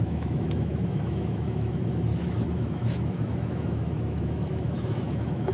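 An X-Acto knife blade drawn lightly along a steel ruler across heavy cardstock: a few faint, short scratching strokes a second or two apart. These are light scoring passes that crease the fold lines without cutting through the card.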